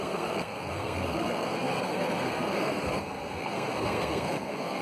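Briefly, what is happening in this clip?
Heavy rain and muddy floodwater rushing across a road, with runoff cascading down the hillside: a loud, steady rushing noise.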